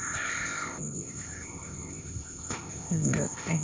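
A single short high call that rises then falls in pitch, like a meow, lasting under a second, over a faint steady high-pitched whine; faint voices near the end.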